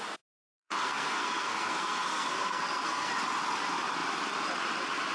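A steady outdoor background drone with no distinct events, centred in the middle of the pitch range. It breaks off into total silence for about half a second just after the start, then resumes slightly louder.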